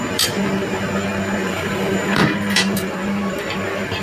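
Transformer soldering gun humming faintly while its trigger is held to solder a wire onto a circuit board's plus pad; the hum stops a little before the end. A few light clicks and taps from the tool and board, the loudest about halfway through.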